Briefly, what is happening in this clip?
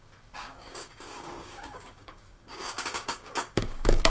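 Sheets of watercolor paper being handled and moved about on a desk.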